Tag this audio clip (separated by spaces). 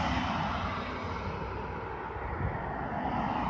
highway traffic car noise